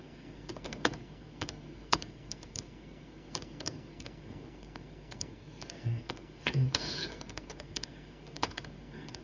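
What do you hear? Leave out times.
Computer keyboard being typed on in short, irregular runs of key clicks as shell commands are entered.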